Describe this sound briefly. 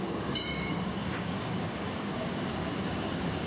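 Z1-class Melbourne tram running on street track.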